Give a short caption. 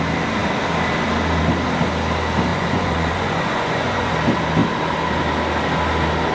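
Diesel train running with a steady low engine drone over rail and wheel noise, and a thin high whine.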